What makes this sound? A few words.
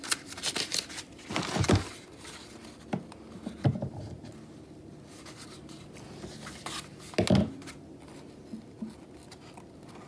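paper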